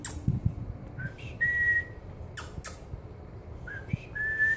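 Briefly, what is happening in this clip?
Three-week-old bulldog puppies whimpering and squeaking.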